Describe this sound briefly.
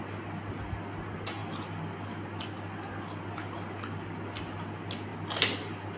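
Eating panipuri: chewing and small clicking crunches of the crisp puri shells.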